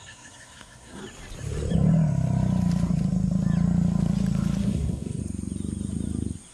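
Jaguar growling: one long, low, rough growl that builds about a second in, holds for about five seconds and cuts off sharply.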